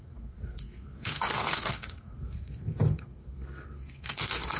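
Hard plastic Beyblade tops and parts clicking and clattering together as they are handled, in two short clusters about a second in and near the end, with a single thump about three seconds in.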